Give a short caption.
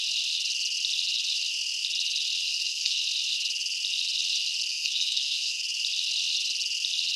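Chorus of night insects.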